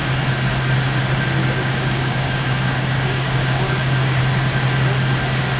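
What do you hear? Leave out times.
Steady machine hum with an even fan-like hiss and a faint high steady whine.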